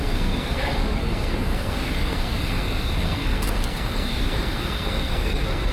Pudong New Area, Shanghai - In the Atrium Plaza
In the Atrium Plaza, Discharge, The crowd, Electric cars, Binaural recording, Zoom H6+ Soundman OKM II